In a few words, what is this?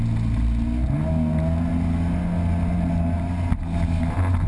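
jet ski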